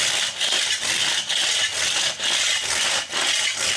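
Thin-bladed hand saw cutting into a log, rasping in steady back-and-forth strokes about two a second.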